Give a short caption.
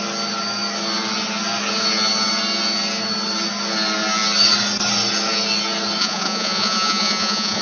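Table saw running and cutting through blocks of hardwood: a steady motor hum under the blade's rasping cutting noise. The sound changes abruptly a few times as one pass gives way to the next.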